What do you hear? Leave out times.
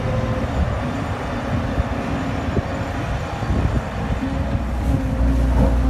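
Caterpillar E120B hydraulic excavator running under load as it digs and swings.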